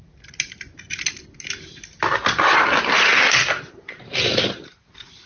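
Toy cars clinking and rattling against each other as hands rummage through them, with a longer stretch of rustling about halfway through.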